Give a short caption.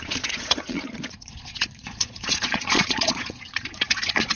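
Catfish thrashing and sliding through shallow muddy water, with irregular splashes, wet slaps and trickling water.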